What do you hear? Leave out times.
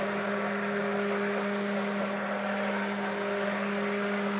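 Handheld stick blender running steadily, blending mica colourant into oil in a plastic bowl.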